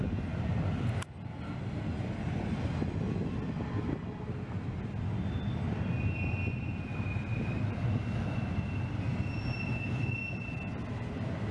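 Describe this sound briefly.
Double-stack container train's well cars rolling past: a steady rumble of wheels on rail.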